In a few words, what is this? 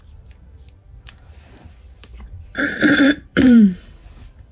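throat clearing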